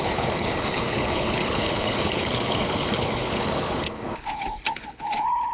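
Drill press cutting a hole through a thick metal plate: a steady cutting and grinding noise as the bit bores in, stopping abruptly about three and a half seconds in. It is followed by a few clicks and a thin steady tone.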